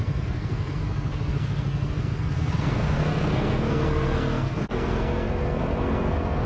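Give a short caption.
Yamaha XMAX 300 scooter's single-cylinder engine idling while stopped.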